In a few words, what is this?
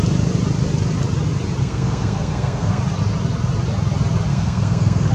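vehicle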